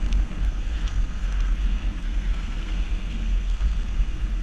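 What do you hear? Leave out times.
Subaru XV driving over a dirt and gravel track, heard from a camera on the outside of the car. A heavy, steady low rumble from the tyres, wind and drivetrain, with scattered sharp crackles of gravel under the tyres.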